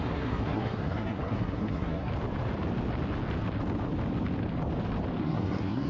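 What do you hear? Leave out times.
Onboard sound of a Bomber-class stock car's engine running hard in traffic on a short oval.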